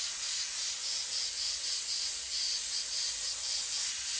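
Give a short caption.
Airbrush spraying paint.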